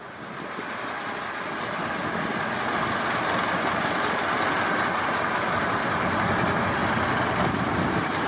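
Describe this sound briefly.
A train in motion.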